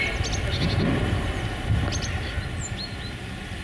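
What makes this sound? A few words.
train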